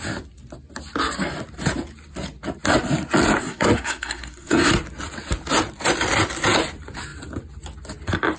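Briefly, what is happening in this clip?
Large cardboard shipping box being opened and handled: tearing, scraping and rustling of cardboard and tape in irregular bursts.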